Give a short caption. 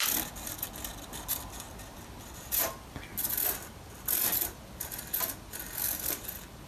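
Flapping mechanism of a scratch-built ornithopter, a tiny brushed motor driving micro reduction gears, run in many short, irregular bursts with a high whir.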